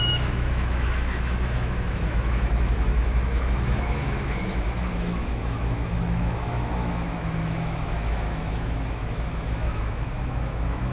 Walking through the traditional market, Construction noise, Traffic Sound
Kaohsiung City, Taiwan